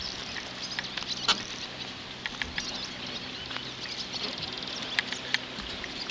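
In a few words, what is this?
boat wake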